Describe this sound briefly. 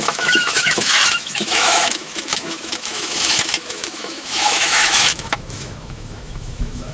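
Blue painter's tape being peeled off a tub surround wall along a fresh silicone caulk bead: a noisy tearing rasp in several long pulls.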